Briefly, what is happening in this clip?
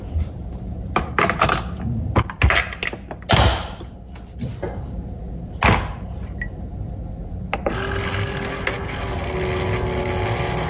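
A fork clicking and scraping in a plastic container of salad, with sharp taps.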